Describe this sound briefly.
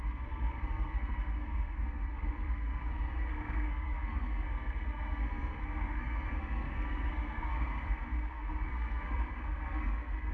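Steady wind rumble on the microphone with road noise from travelling along a road. It is loud and unbroken, with no separate events.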